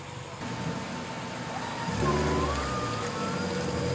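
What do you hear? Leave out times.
Off-road 4x4 engine revving hard in repeated bursts, the pitch climbing and dropping back several times.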